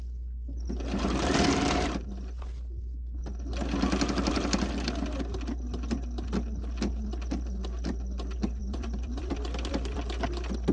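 Bernina 130 sewing machine stitching a denim jeans hem. It runs in a short burst about half a second in, then runs steadily from about three and a half seconds in, with separate clicks of the needle strokes.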